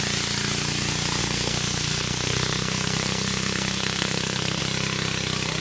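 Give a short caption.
Boat motor running steadily, a constant engine hum under a steady hiss.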